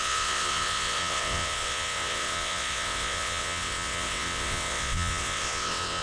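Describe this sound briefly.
A 12-volt methanol injection pump running steadily, feeding three AEM atomizing nozzles in a turbo volute at once. It makes a steady hiss of fine spray with a faint high whine held underneath.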